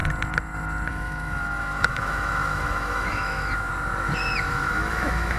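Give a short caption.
A small speedboat's motor running at speed, a steady whine.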